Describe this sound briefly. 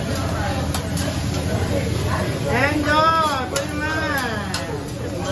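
Hibachi chef's metal spatulas clicking and scraping on a steel teppanyaki griddle over a steady sizzle of cooking food.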